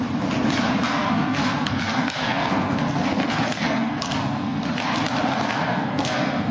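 Scattered light thumps and taps from a Beauceron running on rubber matting and picking up a retrieve object, over a steady low background rumble.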